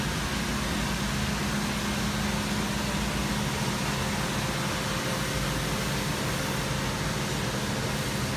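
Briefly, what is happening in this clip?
Steady hum and whir of machinery and ventilation on a dry cleaning plant floor, with a low drone throughout.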